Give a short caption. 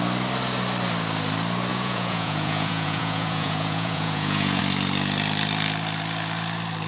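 Small compact tractor's engine running under load while it tills with a rear rotary tiller.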